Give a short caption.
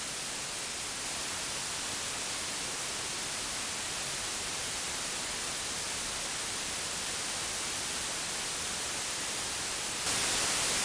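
Steady hiss: the noise floor of audio-interface mic preamps with a Shure SM7B dynamic microphone connected, played one interface after another.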